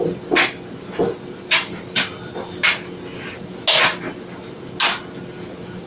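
Clothes dryer running with a faint steady hum while the tumbling load clicks and knocks against the drum at irregular intervals, about eight times; the loudest knock comes a little past three and a half seconds in.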